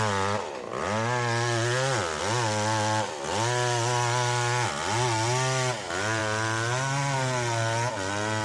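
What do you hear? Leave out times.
Chainsaw engine running at speed, its pitch wavering.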